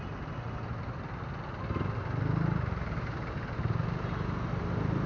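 Motor scooter engine running at low speed in stop-and-go traffic, a steady low hum that swells about one and a half seconds in as the scooter picks up speed.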